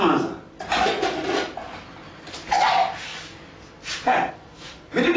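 Voices talking in a language other than English, with light clinks of glass or crockery.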